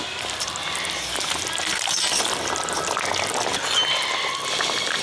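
Fried rohu fish pieces going into a pot of simmering curry broth: soft splashing and bubbling liquid, with a few light clicks about one and a half seconds in.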